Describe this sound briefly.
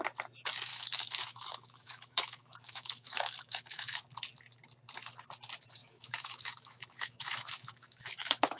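Packaging being crumpled and handled.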